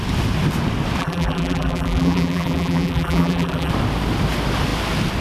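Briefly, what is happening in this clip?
Sea surf breaking and washing over rocks, steady and loud, with wind buffeting the microphone as a low rumble.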